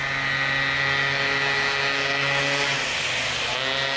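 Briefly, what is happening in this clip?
A car and a motor scooter driving past.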